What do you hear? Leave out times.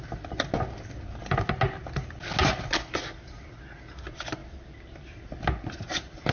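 Paper and plastic food packaging handled by hand.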